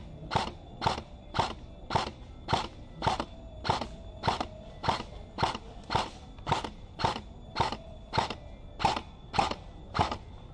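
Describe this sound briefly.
Airsoft gun fired close by in single shots.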